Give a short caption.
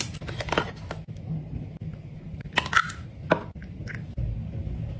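Close-up handling of skincare bottles and plastic containers: scattered sharp clicks and taps.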